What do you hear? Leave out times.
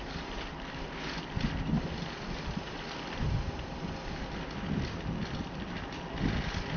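Wind buffeting the microphone of a camera riding on a moving bicycle, with an uneven low rumble from the ride over brick pavement.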